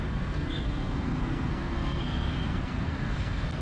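Busy street traffic: a steady rumble of vehicle engines and road noise, with a few faint short tones over it.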